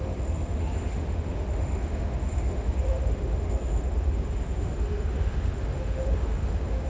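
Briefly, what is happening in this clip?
G8 diesel-electric locomotive approaching down the line, a low engine rumble growing steadily louder.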